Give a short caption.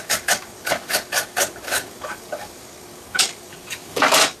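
Kitchen knife chopping on a wooden cutting board.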